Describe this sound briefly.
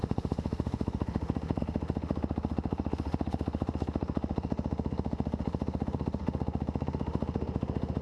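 Honda CRF450R dirt bike's single-cylinder four-stroke engine running steadily.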